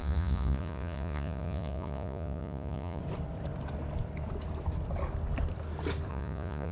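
Steady low wind rumble on the microphone, with a few faint clicks over it.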